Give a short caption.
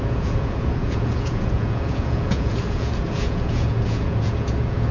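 Pressure washer's gas engine running steadily, a constant low hum with a hiss over it and a few faint clicks.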